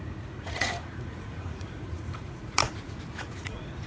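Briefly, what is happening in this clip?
Scissors cutting through thin cardboard.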